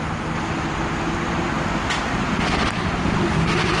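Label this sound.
vehicle engine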